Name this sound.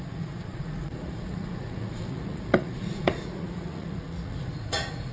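wooden spoon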